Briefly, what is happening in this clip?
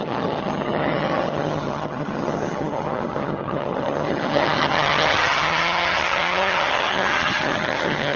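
Car engines being driven hard, with more than one car running at once. Their pitch climbs again and again and drops back at the gear changes.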